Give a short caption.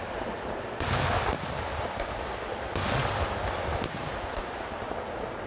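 Aerial firework shells bursting in a continuous sequence.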